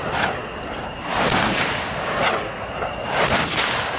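Fire whip cracking, sharp single cracks about once a second, with a quick double crack near the end; the first crack is the loudest.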